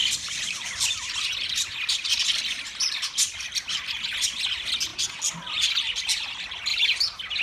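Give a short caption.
A flock of budgerigars chattering: many high chirps and squawks overlapping without a break.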